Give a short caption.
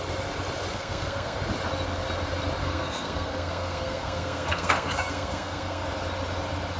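The diesel engine of a JCB 210 tracked excavator runs steadily as it digs. Short knocks and clanks come now and then from the bucket and arm working the dirt.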